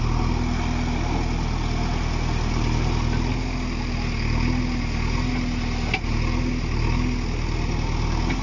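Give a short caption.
JCB 3DX backhoe loader's diesel engine running steadily, its note wavering slightly.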